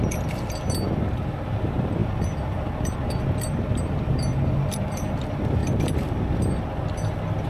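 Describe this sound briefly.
Tow chain links and steel grab hooks clinking and rattling as the chain is wrapped and hooked around a bus wheel. A steady low rumble of engines and traffic with wind on the microphone runs underneath and is the louder sound.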